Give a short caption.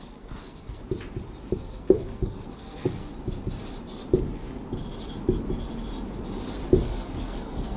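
Marker pen writing on a whiteboard: a faint, irregular run of small taps and short strokes as the letters are written.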